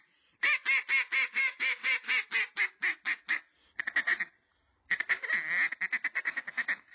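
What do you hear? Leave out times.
Banded Lil' Bub single-reed duck call blown in a calling routine: series of loud quacks, some longer drawn notes and some fast runs of short quacks.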